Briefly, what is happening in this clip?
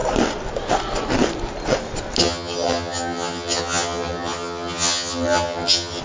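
Close-miked biting and chewing of a thin, dry cracker biscuit: a steady run of sharp, irregular crunches and crackles as it breaks up in the mouth.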